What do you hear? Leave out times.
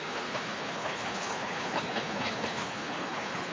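Freight train's covered hoppers and tank cars rolling past: a steady loud rumble of steel wheels on rail with a repeated clickety-clack of wheels crossing rail joints.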